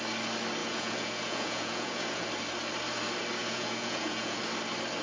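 A power saw running steadily as it cuts through thick-walled square steel tubing clamped in the saw's vise: a loud, even cutting noise over a low motor hum.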